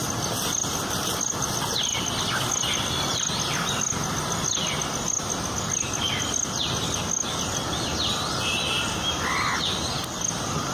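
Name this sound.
insect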